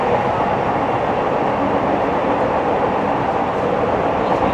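Nagoya Municipal Subway 3050-series train running between stations, heard from inside the car: a loud, steady rumble of wheels on rail and running gear.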